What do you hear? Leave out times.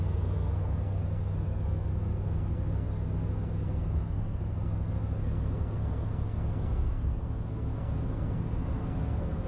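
A 1948 Mercury's 239 cubic inch flathead V8 running under way.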